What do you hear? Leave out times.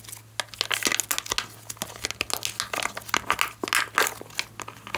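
Glossy slime being squeezed and kneaded by hand, making sticky crackling and popping clicks.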